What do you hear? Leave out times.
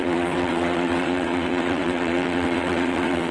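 Early-1990s Mercury 25 hp two-stroke outboard running under way, pushing an aluminum jon boat across a lake.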